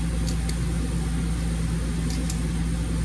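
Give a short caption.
Steady low mechanical hum with a fainter higher tone above it, even throughout, and a few faint light ticks.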